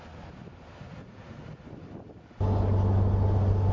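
Machine noise from a Snorkel A62JRT articulated boom lift. For the first two and a half seconds there is a quiet, even rushing sound as it drives over rough ground. Then a loud, steady low hum of its four-cylinder turbocharged Kubota engine starts suddenly.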